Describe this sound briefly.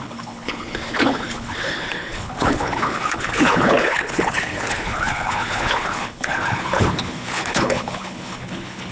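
Small waves lapping and splashing against the hull of a jon boat, with scattered light knocks and a faint steady hum underneath.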